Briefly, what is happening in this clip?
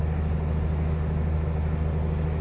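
Volvo B7R coach's straight-six diesel engine running steadily as the bus cruises, heard from inside the passenger cabin as a loud, low drone mixed with road noise.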